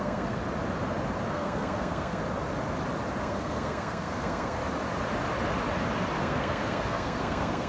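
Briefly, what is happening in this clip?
Ocean surf breaking and washing up a sandy beach.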